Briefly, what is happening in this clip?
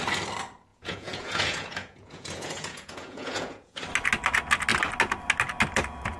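Computer keyboard typing clicks.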